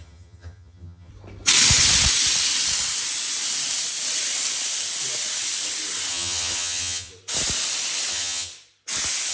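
Steam cleaner's gun shooting a jet of steam with a loud, even hiss. It starts suddenly, runs for about five seconds, breaks off briefly, then comes back in two shorter blasts before stopping.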